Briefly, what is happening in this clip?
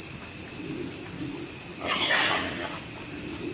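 Insects chirring steadily, with a few short squeals from a group of feral hogs.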